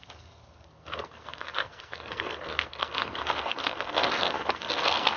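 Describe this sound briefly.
Close rustling and crinkling.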